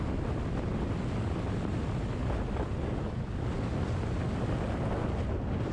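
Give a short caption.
Steady wind rush over the microphone of a GoPro action camera on a moving car, with road noise underneath.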